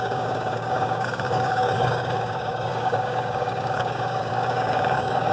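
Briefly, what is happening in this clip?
Scroll saw running with a No. 7 blade and cutting a wooden bowl ring. A steady machine hum with a held tone, and the cutting noise swells and eases as the blank is fed into the blade.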